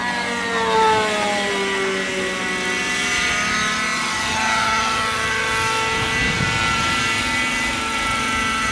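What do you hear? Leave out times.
Radio-controlled model airplane in flight, its engine and propeller making a continuous whining drone.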